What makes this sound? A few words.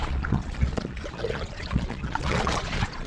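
kayak paddle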